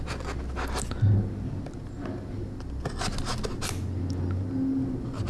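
Spyderco Para 3 Lightweight folding knife blade slicing along the taped seam of a cardboard mailing box: a run of short scratchy scrapes and ticks as the blade cuts through tape and card, with one louder knock about a second in.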